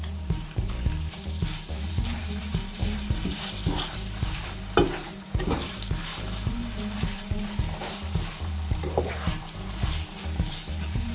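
Raw chicken pieces and fried onion sizzling in a granite-coated frying pan, stirred with a slotted spatula that scrapes and taps against the pan, with one louder knock about four and a half seconds in. The chicken has just gone into the hot pan and is searing.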